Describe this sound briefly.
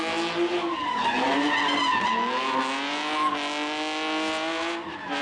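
Car engines revving high during drifting, their pitch swinging up and down as the throttle is worked, with tires squealing.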